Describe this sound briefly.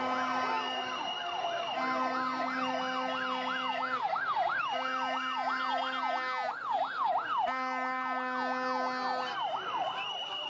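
Motorcade escort sirens, several sounding at once.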